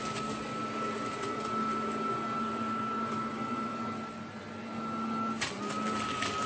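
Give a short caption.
Parkside PLS 2600 B2 electric leaf blower-vacuum running steadily with a high, even motor whine over a lower hum.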